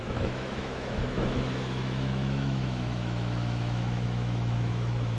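Motorcycle engine running at low revs as it rides through fast-flowing floodwater over a road, its note shifting in the first couple of seconds and then holding steady, over the rush of the water.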